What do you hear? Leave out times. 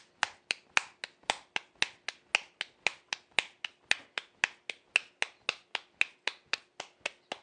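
Hands patting out a corn masa tortilla.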